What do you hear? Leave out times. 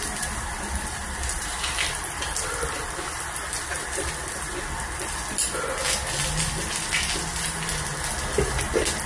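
Pork and mushrooms sizzling on an electric griddle: a steady spattering hiss with frequent small pops and crackles.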